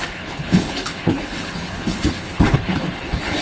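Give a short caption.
A cardboard box being opened by hand and a mini football helmet in its clear plastic display case being lifted out: scattered knocks and clicks with scraping and rustling between them.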